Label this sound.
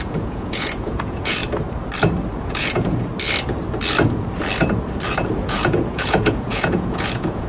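ratchet spanner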